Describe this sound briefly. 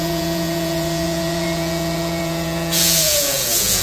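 Haas UMC 750 CNC machining center spindle running at a steady speed with a steady whine.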